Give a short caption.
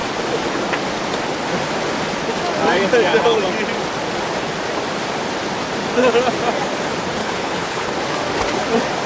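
Whitewater rapids rushing steadily around a canoe.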